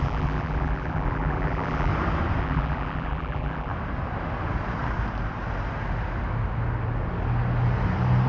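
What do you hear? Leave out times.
Road traffic passing close by, a steady rush of tyres and engines.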